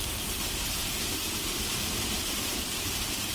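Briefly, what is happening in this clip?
Heavy rain hissing steadily over the low rumble of a car driving on a highway.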